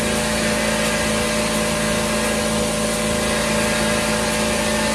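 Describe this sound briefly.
Air compressor running steadily for the paint spray gun: a constant motor hum over a hiss, with no change in pitch or level.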